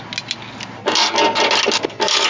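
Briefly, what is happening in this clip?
Metal clinks of a socket wrench being fitted onto a bolt under a truck.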